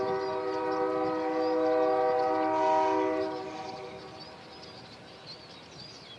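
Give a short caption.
A horn sounding several steady tones together.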